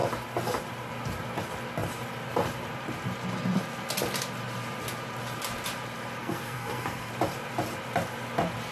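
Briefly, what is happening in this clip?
A wooden spatula stirring and scraping sardines and onions around a metal frying pan, with irregular knocks and scrapes against the pan over a faint sizzle.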